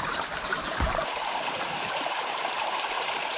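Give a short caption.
A small, shallow stream running over stones and gravel, a steady babble of water.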